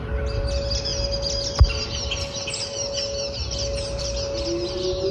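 Distant Whelen outdoor tornado warning sirens holding a steady tone, with another siren starting up and rising in pitch near the end. Birds chirp throughout, and one sharp knock, the loudest sound, comes about one and a half seconds in.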